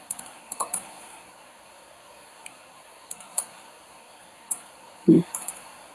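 Computer keyboard being typed: light, scattered keystroke clicks at an irregular pace. A brief short voice-like hum about five seconds in.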